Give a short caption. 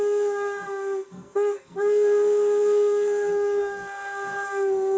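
Steam whistle of Norfolk and Western 4-8-0 No. 475 blowing the grade-crossing signal: two long blasts, a short toot.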